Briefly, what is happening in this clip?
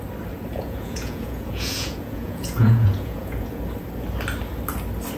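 Wet chewing and lip-smacking of people eating sandwiches, with scattered small clicks.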